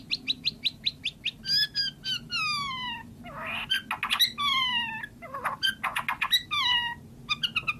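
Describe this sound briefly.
White-rumped shama singing.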